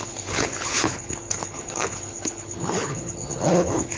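A school bag and things beside it being handled close to the microphone: a few sharp knocks and clicks in the first two seconds, then rustling of fabric near the end, over a faint steady high whine.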